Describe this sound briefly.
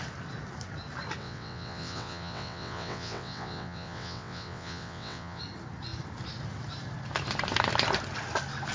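Dogs wading through a shallow muddy canal.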